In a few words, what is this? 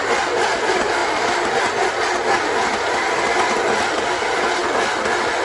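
stand mixer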